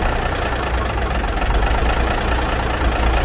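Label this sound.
truck engine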